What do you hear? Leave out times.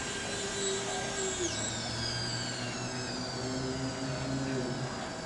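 Electric gear motors of a motorised skeleton-arm wing rig whirring as the wings move, with a steady whine that changes pitch a few times as the motors change their work.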